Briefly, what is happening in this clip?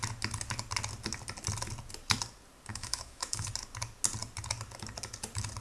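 Typing on a computer keyboard: quick, faint runs of key clicks in uneven bursts with brief pauses between them.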